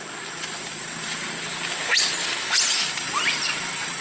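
Monkey squeals: two loud, sharp squeaks that sweep quickly upward in pitch about two and three seconds in, followed by a few fainter rising squeaks.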